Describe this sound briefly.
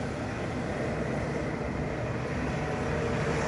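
Caterpillar 352 hydraulic excavator working a dirt slope, its diesel engine running steadily.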